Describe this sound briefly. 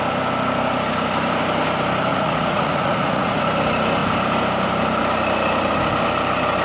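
Portable band sawmill cutting.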